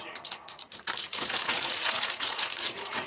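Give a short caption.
Plastic Warheads sour-candy wrapper crinkling and crackling in the hands as it is handled, a dense, uneven run of rapid crackles.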